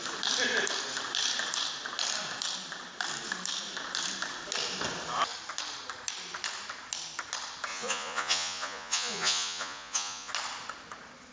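Table tennis rally: a steady run of sharp clicks from the ball striking the bats and the table, about two to three a second, echoing in a large sports hall.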